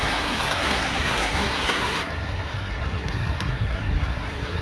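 Shallow river running over rocks, a steady rushing hiss that cuts off sharply about two seconds in, giving way to wind rumbling on the microphone.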